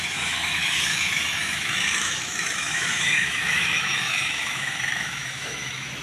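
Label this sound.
engine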